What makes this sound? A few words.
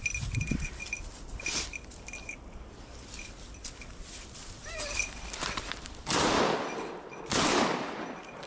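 shotgun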